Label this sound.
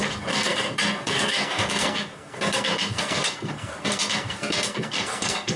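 knocking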